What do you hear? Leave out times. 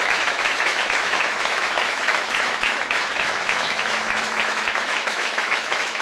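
Audience applauding: a dense, even clatter of many hands clapping that holds steady throughout.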